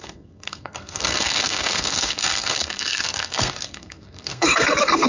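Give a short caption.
Clear plastic cling wrap crinkling and rustling as it is peeled off a head of cabbage by hand. It comes in two stretches: a softer rustle.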